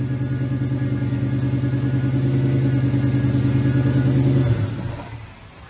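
2004 Pontiac GTO's 5.7-litre V8 running at a steady engine speed through its new long-tube-header dual exhaust, growing slightly louder, then falling away about four and a half seconds in.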